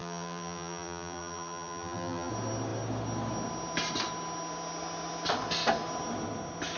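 4-axis aluminium-profile CNC drilling and milling machine running with a steady whirring hum and a thin high whine. A deeper hum comes in briefly, and from about halfway through there are several short, sharp hissing bursts, mostly in pairs.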